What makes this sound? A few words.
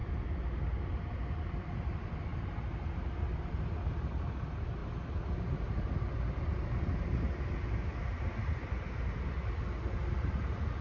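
truck engine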